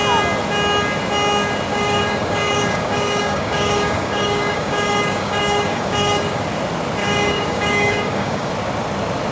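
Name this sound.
car alarm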